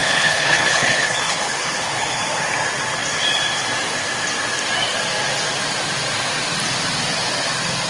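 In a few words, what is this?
engine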